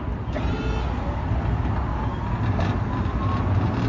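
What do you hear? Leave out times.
Electric walk-behind pallet stacker being driven and turned: a faint wavering whine from its electric drive over a steady low rumble of outdoor noise.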